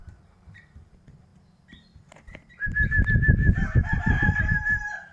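A long, evenly wavering whistled note starts about halfway in and holds for nearly three seconds. Under it are knocks and rustling from handling at a wooden cage, and a few short chirps from the young sooty-headed bulbuls inside.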